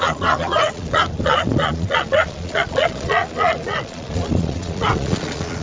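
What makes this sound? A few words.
dogs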